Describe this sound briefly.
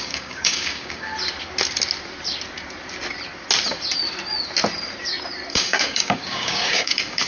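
Knife slicing lamb liver on a wooden cutting board: irregular sharp knocks of the blade against the board.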